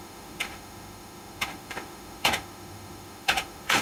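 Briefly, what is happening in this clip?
Separate keystrokes on a Commodore 64C keyboard, typed one at a time in small groups as the disk-directory load command goes in.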